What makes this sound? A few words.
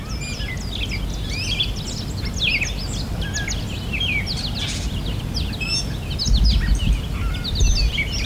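birds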